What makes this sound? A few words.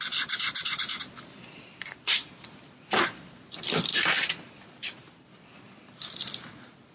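marker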